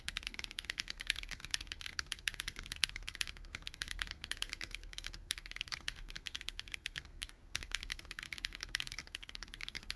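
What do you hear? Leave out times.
GAS67 65% mechanical keyboard being typed on fast and continuously: a dense run of clacky keystrokes, the case damped only by its stock foam sheet and silicone dampener.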